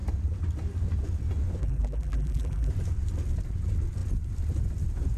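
Freight train of covered hopper cars rolling past: a steady rumble with scattered clicks from the wheels on the rails.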